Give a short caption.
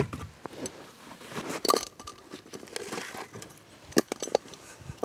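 Steel 12-inch Husqvarna timber tongs clinking and jangling as split firewood is gripped and carried, with sharp wooden knocks and thuds of the pieces being handled and tossed into a wooden trailer.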